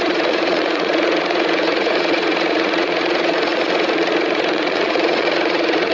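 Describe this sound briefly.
A steady, unchanging machine-like drone with a constant hum running through it.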